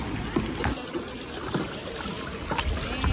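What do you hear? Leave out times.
Kayak paddle strokes splashing in calm, shallow water.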